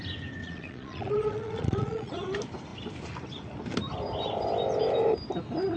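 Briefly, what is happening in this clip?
Domestic hens clucking.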